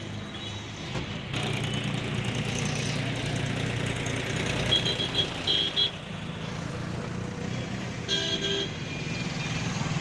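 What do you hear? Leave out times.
Street traffic going by.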